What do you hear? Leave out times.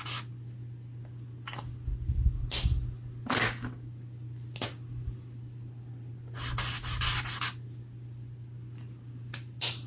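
Handling noise on a craft table: a dozen or so sharp clicks and taps as small blocks of polymer clay are picked up and set down, with three short spells of rustling, over a steady low hum.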